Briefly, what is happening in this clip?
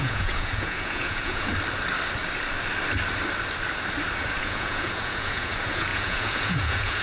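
Whitewater rapid rushing past a kayak as it is paddled downstream.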